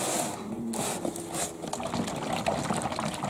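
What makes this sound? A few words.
oil canister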